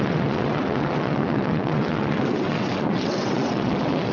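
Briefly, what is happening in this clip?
Steady rush of wind buffeting the microphone on a Bajaj Pulsar NS 125 riding at road speed, with the motorcycle's engine and tyre noise blended underneath.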